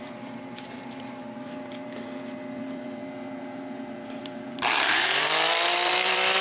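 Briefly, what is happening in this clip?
The cooling fan of a small Miller AC buzz-box welder hums steadily.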